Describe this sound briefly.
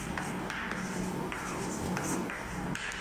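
Chalk writing on a chalkboard: scratchy strokes with several sharp taps as the letters are formed, over a steady low hum.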